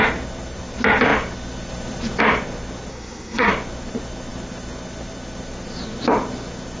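Kitchen knife slicing through a peeled raw potato and knocking on a wooden cutting board: five sharp cuts about a second apart, with a longer pause before the last.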